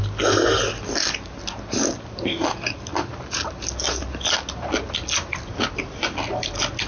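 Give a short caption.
Close-miked eating sounds: wet chewing, smacking and crunching of spicy seafood papaya salad with seaweed and rice noodles, a rapid run of small clicks and crackles.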